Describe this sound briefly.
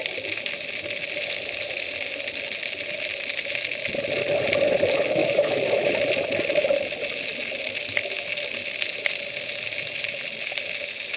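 A scuba diver breathing through a regulator, heard underwater.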